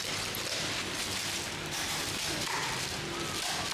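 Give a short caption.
Cleaver cutting through a crisp-skinned Hong Kong roast duck on a wooden chopping block.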